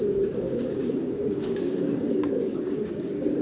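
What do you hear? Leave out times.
Buchón Gaditano pouter pigeons cooing, several birds overlapping so that the low, rolling coos never break.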